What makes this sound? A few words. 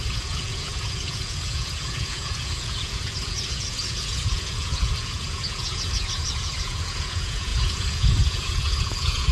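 wind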